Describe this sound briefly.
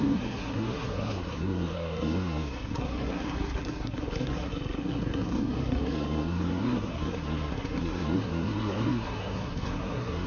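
Enduro dirt bike engine heard from on board under hard riding, its note climbing and dropping in steps as the rider changes gear and rolls on and off the throttle.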